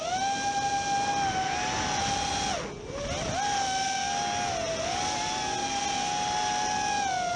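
FPV racing quadcopter's brushless motors and propellers whining steadily, heard from the quad's own onboard camera, the pitch wavering with throttle. About two and a half seconds in, the motors briefly slow: the whine drops sharply in pitch and level, then climbs back.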